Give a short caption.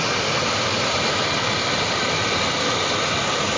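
Mountain waterfall: a steady, loud rush of white water tumbling over rocks.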